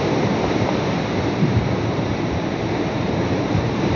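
Hurricane eyewall wind and wind-driven rain, a steady rushing noise.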